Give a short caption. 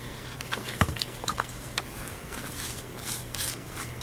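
Hands rubbing and pressing fabric down onto board.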